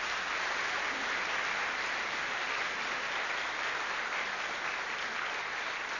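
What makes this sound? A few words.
audience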